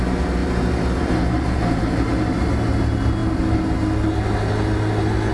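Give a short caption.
Car engine running at cruising speed, heard from inside the cabin along with road and tyre rumble. The engine note drifts a little up and down as the throttle changes.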